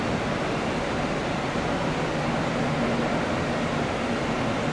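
Distant jet engines of an Airbus A320-232, its IAE V2500 turbofans, running on the runway: a steady, even rush of noise with a faint low hum under it.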